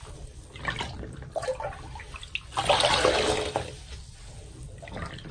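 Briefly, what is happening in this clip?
A soaked sponge squeezed and wrung by hand in a sink of soapy water, water squishing and gushing out of it in about five bursts.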